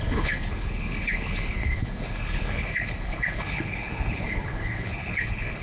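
A bird chirping: about five short, sharp chirps at irregular intervals of a second or two, over a steady low background rumble.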